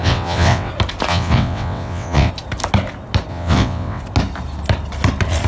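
Sharp, irregular clicks on concrete, roughly two a second, from a border collie's claws as it walks about on the pavement.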